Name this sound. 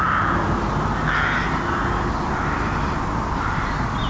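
crow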